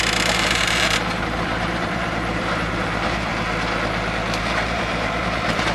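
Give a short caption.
Isuzu six-wheel dump truck's diesel engine running as the truck drives and manoeuvres.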